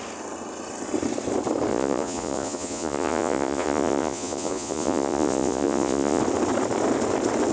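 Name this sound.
vehicle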